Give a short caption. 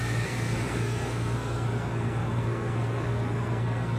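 Ferry boat's engine running steadily: a loud, even low drone with a constant hum, heard from on deck.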